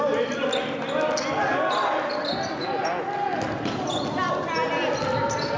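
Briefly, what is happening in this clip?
A basketball bouncing on a gym court during live play, with players' and bench voices calling out throughout, echoing in a large hall.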